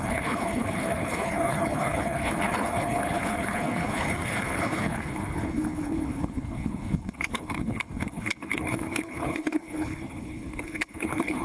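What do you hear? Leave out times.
Boat motor running steadily, its pitch creeping slowly upward.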